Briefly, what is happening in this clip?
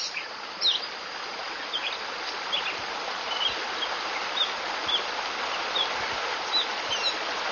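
Flowing water rushing steadily, with birds chirping in many short calls.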